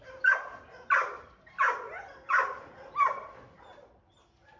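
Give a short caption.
Large dog barking.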